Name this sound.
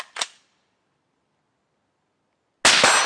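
rifle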